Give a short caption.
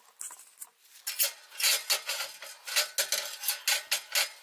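Rapid metallic clinking and clanking of rusty scrap iron on an old mechanical beam platform scale as it is weighed.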